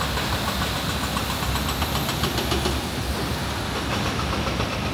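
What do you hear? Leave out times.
An engine running steadily, with a fast, even rattle.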